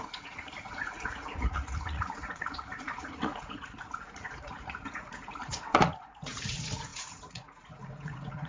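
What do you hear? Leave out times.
Curry masala sizzling and bubbling in a marble-coated pot on a gas stove while raw chicken pieces go in.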